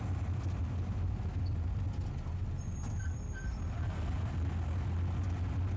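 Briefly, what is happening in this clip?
Mercedes-Benz LO-812 minibus's diesel engine running with a steady low drone, together with road noise, heard from inside the bus as it drives along.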